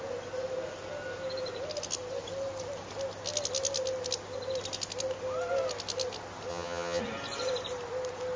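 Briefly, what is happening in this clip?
Garden birds calling around a feeder: a continuous low warbling of short rising-and-falling notes, broken a few times by bursts of rapid, very high chirping trills.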